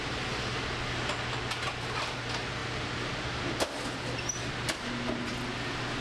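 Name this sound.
kitchen fan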